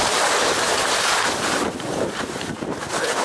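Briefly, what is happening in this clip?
Skis scraping and sliding over firm snow during a downhill run, with wind rushing over the microphone.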